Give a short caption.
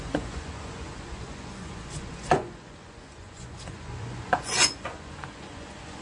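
A cleaver slicing and scraping the rind off a pineapple on a wooden cutting board: rasping strokes.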